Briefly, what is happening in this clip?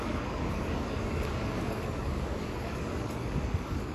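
Road traffic on a busy city street: cars passing in a steady hum of engines and tyres.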